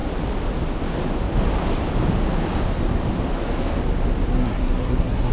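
Wind buffeting the microphone over a steady rush of sea water churning along the hull of a ship under way; an even noise with a deep, fluttering rumble.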